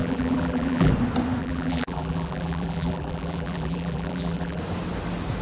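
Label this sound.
hum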